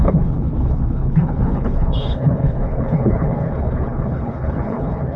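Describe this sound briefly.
Camper van engine running steadily at low revs.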